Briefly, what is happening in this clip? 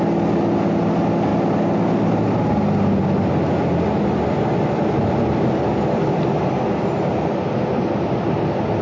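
Inside a 2012 Gillig hybrid bus cruising at highway speed: the Cummins ISB6.7 diesel and Allison hybrid drive run with steady road and tyre noise.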